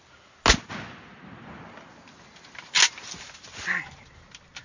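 Two shotgun shots about two seconds apart, each a sudden sharp bang with a short fading tail.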